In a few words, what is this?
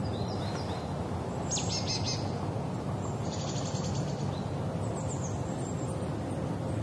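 bird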